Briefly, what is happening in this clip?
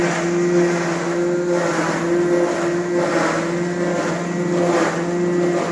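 Electric ginger garlic paste grinding machine running steadily as garlic and ginger are fed into it: a constant motor hum with a regular pulsing grinding noise over it.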